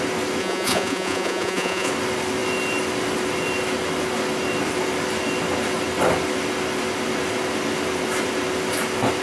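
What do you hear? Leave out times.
Steady electrical hum of a standing DB Class 425 electric multiple unit heard in the driver's cab, with two constant tones.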